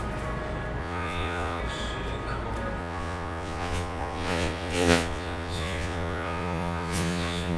Ciaotou - Beverage stores
in the Beverage stores, Traffic Noise, Sony ECM-MS907, Sony Hi-MD MZ-RH1
橋頭區 (Ciaotou), 高雄市 (Kaohsiung City), 中華民國, 29 March 2012